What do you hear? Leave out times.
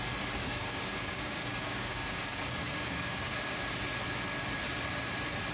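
Steady hum and hiss of a micro-drill sharpening machine running, its grinding wheel spinning, with a few faint clicks.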